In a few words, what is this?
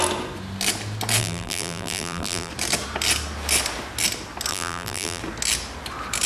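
ratchet wrench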